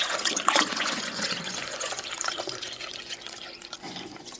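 Dark red hibiscus dye liquid poured from a bowl through a plastic funnel into a spray bottle: a splashing, trickling pour that is loudest at the start and gradually tapers off.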